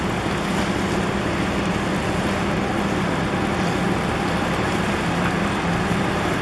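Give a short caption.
Container ship under way close by.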